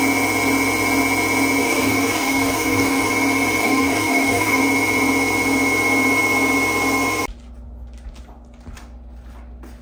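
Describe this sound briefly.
A small electric appliance motor running with a steady whine.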